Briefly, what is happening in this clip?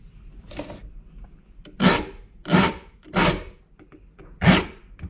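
Flat file stroking across the depth gauges (rakers) of a saw chain clamped in a vise, lowering them below the cutters. One faint stroke.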